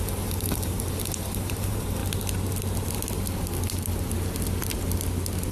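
Open wood fire crackling: scattered sharp pops and snaps at irregular intervals, one louder pop about three and a half seconds in, over a faint steady low hum.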